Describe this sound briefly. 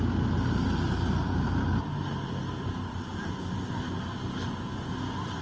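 Personal watercraft engine driving a flyboard's water jets, running continuously with its pitch drifting up and down as the throttle changes.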